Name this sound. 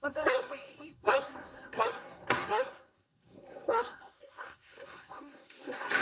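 dog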